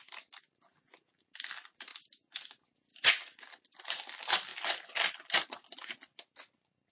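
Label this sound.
card pack wrapper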